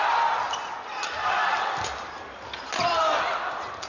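Badminton rackets striking a shuttlecock in a fast doubles rally: a few sharp cracks, the loudest about three seconds in, over steady arena crowd noise.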